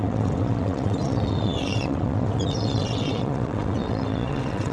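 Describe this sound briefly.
Gulls calling several times over a steady low hum from the berthed ro-ro ship's running engines.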